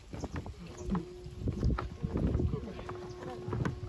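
Footsteps knocking on a wooden boardwalk, mixed with people talking, over a steady faint low drone.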